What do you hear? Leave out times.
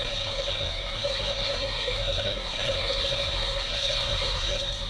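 Motorcycle engine running steadily at road speed, heard from the rider's position.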